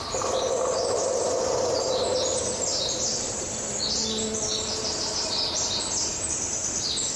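A pileated woodpecker's drumming roll, a fast run of knocks on wood, ending about half a second in. Small birds sing high, quick chirping phrases throughout, and a low rushing noise swells for a couple of seconds after the drumming.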